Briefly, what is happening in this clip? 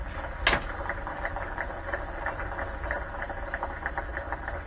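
Audience applause.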